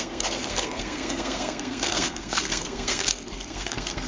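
Crinkling and rustling of packaged suits and cloth being handled, in several short bursts about a second apart.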